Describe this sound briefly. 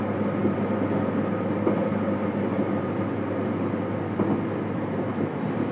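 Steady running noise inside a JR Kyushu 813 series electric multiple unit's motor car at speed: wheel-on-rail rumble with the constant hum of the traction equipment.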